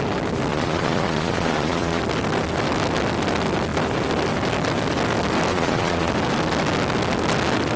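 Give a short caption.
Airboat running at speed: the engine and its large air propeller make a loud, steady noise, with wind buffeting the microphone.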